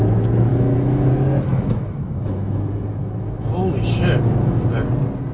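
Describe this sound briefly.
2008 Honda Civic Si's four-cylinder engine, with an aftermarket header and cat-back exhaust, heard from inside the closed cabin as the car pulls away.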